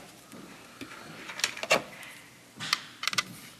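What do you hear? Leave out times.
Light plastic clicks and knocks, scattered and irregular, as the white plastic antennas of a TP-Link EAP225 Outdoor access point are picked up and fitted onto its housing.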